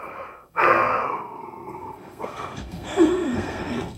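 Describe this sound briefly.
A person's breathy gasps and breaths close to the microphone, in short bursts.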